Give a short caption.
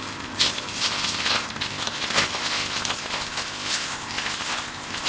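Clear plastic bag crinkling and crackling as hands handle a packaged item and pull it out of its wrapping, in irregular rustling bursts.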